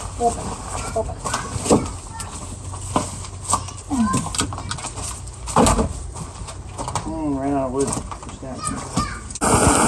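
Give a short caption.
Split firewood being stacked.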